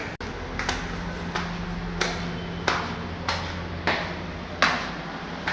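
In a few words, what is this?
footsteps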